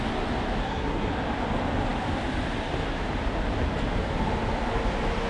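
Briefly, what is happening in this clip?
Steady hiss of rain on a city street, with a low rumble underneath.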